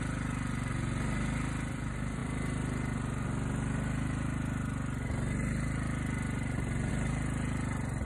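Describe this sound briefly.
Riding lawn mower's engine being started.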